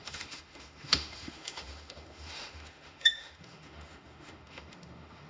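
Clicks and light knocks of hands working a hard line and its clip loose over an engine. Two sharper clicks stand out, about a second and a half and three seconds in, the second with a short metallic ring.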